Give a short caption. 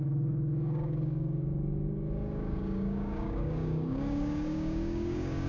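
Ford Mustang GT's Coyote 5.0 V8 on straight pipes (long-tube headers, X-pipe, no mufflers) accelerating.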